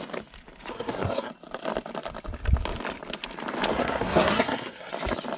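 Electric RC rock crawler on its stock tyres, scrabbling for grip on a loose rocky slope: the tyres crunch over grit and stone with scattered small clicks. The crunching grows louder about three and a half seconds in.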